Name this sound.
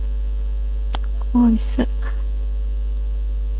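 mains hum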